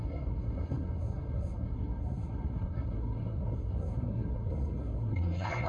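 Steady low rumble of a coach bus's engine heard from inside the cabin. Voices start near the end.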